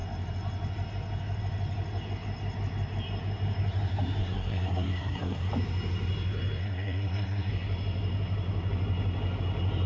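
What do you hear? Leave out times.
EMD WDG4 diesel locomotive's two-stroke V16 engine working under load as it pulls a passenger train out, the drone slowly growing louder as it comes closer and passes.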